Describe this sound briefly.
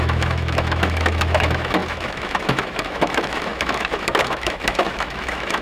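Steady rain falling, a dense irregular patter of drops.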